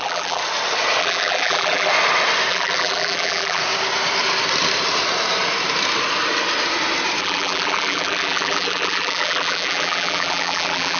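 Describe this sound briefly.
HO-scale Märklin model train running on its track, heard from the train itself: a steady whirring, rattling roll of wheels and motor with scattered small clicks.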